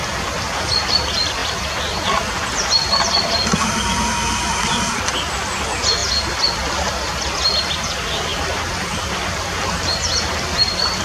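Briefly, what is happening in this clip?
Outdoor riverside ambience.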